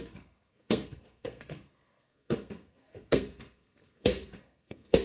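Rubber playground ball bouncing repeatedly on floor mats and being caught: about ten bounces in an uneven rhythm, each a sharp slap with a short ringing tail.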